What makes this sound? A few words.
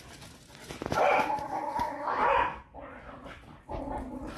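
dog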